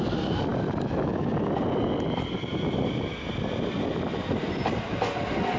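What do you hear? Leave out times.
A JR West Special Rapid Service electric train pulling out of the station.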